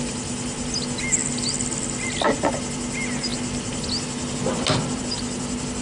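Two light knocks on a wooden workbench, one about two seconds in and a louder one about two and a half seconds later, as a small toy car is set down on it. Under them is a steady low hum with faint short high chirps.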